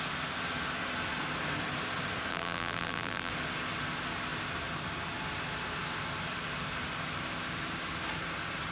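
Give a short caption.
Large log band saw mill running steadily as its carriage carries a monkeypod (rain tree) log along the blade, a constant mechanical drone.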